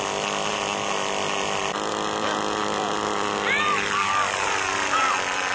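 Small model-aircraft motor droning steadily. About halfway through, its pitch drops as it passes by, and a few short chirps sound over it.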